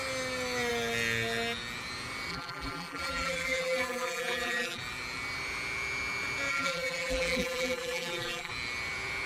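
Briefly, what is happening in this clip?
Dremel rotary tool at its lowest speed with a 120-grit sanding band, sanding curb rash off the lip of a black-painted metal wheel rim.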